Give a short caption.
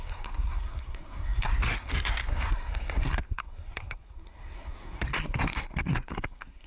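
Seawater splashing and rushing around a surfboard as the rider paddles through whitewater, with heavy wind buffeting the microphone. Sharp splashes come and go.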